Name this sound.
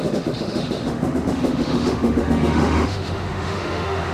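vehicle engine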